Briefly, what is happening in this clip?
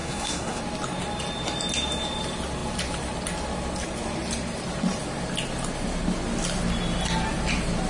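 Fingers mixing rice and fish curry on a steel plate and eating it: soft squishing with scattered small clicks against the plate, and chewing.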